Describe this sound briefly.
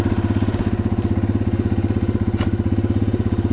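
Yamaha XT250 dual-sport motorcycle's single-cylinder engine running.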